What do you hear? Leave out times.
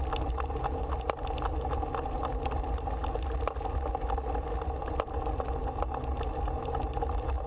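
Dog scooter rolling fast over a dirt road: a loud, steady rumble of tyres and wind buffeting the microphone, with a steady hum throughout.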